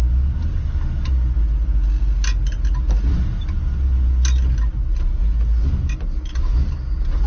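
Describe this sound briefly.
Chevrolet C10 pickup's engine, just converted from carburettor to EFI, idling smoothly and steadily, heard from inside the cab.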